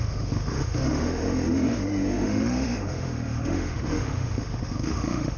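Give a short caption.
Enduro motorcycle engine being ridden hard on a rough dirt trail, revving up and dropping back over and over as the throttle is worked, with knocks and clatter from the bike over the bumps.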